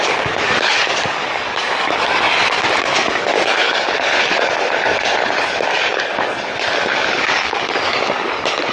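Many fireworks and firecrackers going off together: a dense, irregular stream of pops and crackles, with a few louder bangs standing out.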